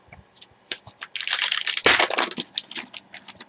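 Crinkly plastic wrapper of a trading-card pack being torn open by hand, with one sharp crack in the middle followed by a few lighter rustles.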